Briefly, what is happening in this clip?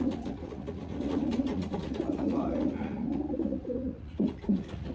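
Racing pigeons cooing continuously in a loft, with scattered clicks.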